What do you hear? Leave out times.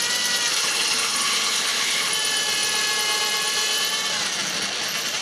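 Electric drill boring into a metal strip, its motor pitch rising and falling as it bites.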